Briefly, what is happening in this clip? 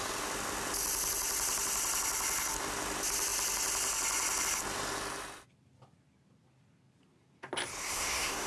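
Robert Sorby Pro Edge belt grinder running with a steady motor hum, while a forged-steel chisel is pressed end-on to the belt in several bouts of louder, hissing grinding as its off-square end is ground flat at 90 degrees.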